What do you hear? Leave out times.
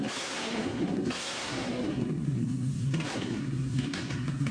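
Volkswagen 3.2 VR6 six-cylinder engine running on a floor stand outside the car. It has just started for the first time on its original engine computer and is holding an idle, its sound swelling and easing several times.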